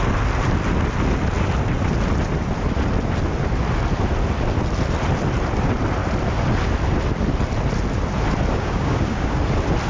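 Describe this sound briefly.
Heavy wind noise buffeting a motorcycle-mounted camera's microphone at road speed, with motorcycle engine and road noise beneath it.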